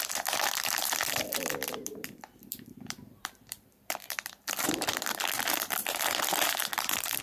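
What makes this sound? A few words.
foil wrapper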